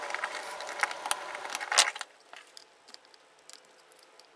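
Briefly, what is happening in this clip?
Flush-cut nippers snipping and crunching away PLA support material on a 3D-printed part.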